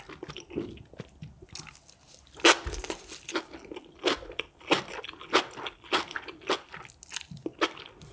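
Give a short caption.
Close-miked eating: a person bites into and chews sauce-coated food, with wet crunching and mouth clicks and smacks in an irregular stream.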